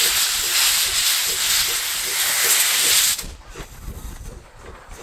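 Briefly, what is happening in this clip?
C58 class steam locomotive venting steam from its open cylinder drain cocks as it moves off slowly.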